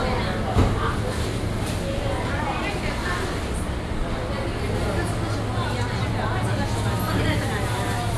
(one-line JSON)
{"title": "大甲第一公有市場, Dajia District - Walking through the market", "date": "2017-01-19 11:02:00", "description": "Walking through the market", "latitude": "24.34", "longitude": "120.62", "altitude": "55", "timezone": "GMT+1"}